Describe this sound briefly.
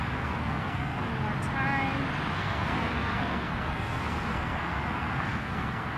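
Steady outdoor background noise of distant road traffic, holding at an even level, with a few faint short pitched sounds scattered through it.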